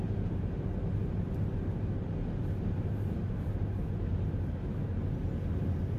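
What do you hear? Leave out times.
Steady road and engine noise inside a vehicle cabin while cruising on a highway: a constant low rumble with a faint steady hum above it.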